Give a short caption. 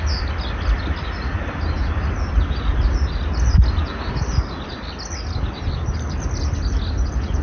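Small birds chirping repeatedly over a low, uneven outdoor rumble.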